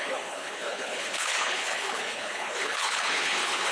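Ice rink with a steady murmur of spectators and faint voices. Two short hissing scrapes of hockey skate blades on the ice cut through, a brief one about one and a half seconds in and a louder, longer one near the end.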